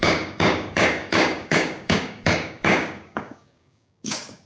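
Steel claw hammer striking a socket used as a drift, about ten sharp metallic blows at a steady pace of nearly three a second, each ringing briefly, to drive a needle bearing into a Honda CB150R Pro-Link suspension linkage resting on a wooden board. The last blow is lighter, and a short clatter follows near the end.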